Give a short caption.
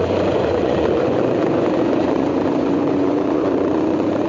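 Moto Morini 350 V-twin racing motorcycle engine under hard acceleration.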